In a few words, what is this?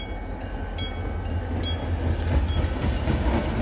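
freight train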